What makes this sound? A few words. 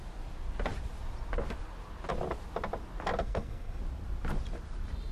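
footsteps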